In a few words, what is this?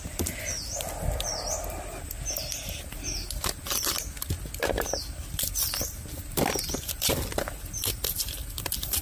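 chopping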